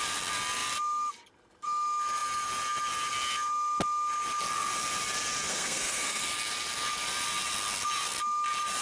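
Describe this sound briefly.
Wood lathe running with a steady high whine while a freshly sharpened chisel cuts the spinning segmented canary wood and bloodwood blank, giving a loud rushing hiss of shavings.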